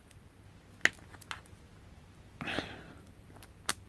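Diagonal side cutters snipping the wires off an LED bulb's circuit board: a sharp snip about a second in and another near the end, with a short soft rustle between.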